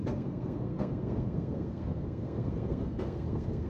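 Train running over a rail bridge, heard from aboard the moving train: a steady, loud, low rumble broken by a few sharp clacks of the wheels over the rail joints.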